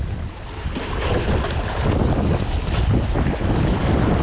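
Wind buffeting the microphone with a steady low rumble, over small waves splashing against shoreline rocks.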